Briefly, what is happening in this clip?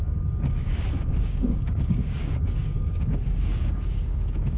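Inside a car driving on a snow-covered road: steady low rumble of the engine and tyres.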